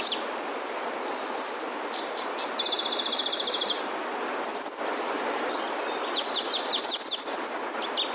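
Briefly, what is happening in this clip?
Grey-streaked flycatcher calling.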